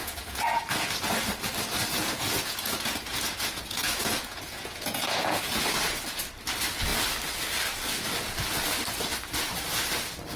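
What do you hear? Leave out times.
Thin plastic wrapping around a freshly unrolled compressed mattress crinkling and rustling as it is handled.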